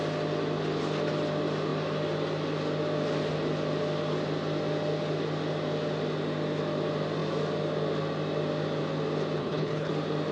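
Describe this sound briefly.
Steady electric hum of an industrial sewing machine's motor left running, with faint rustling of fabric being pinned.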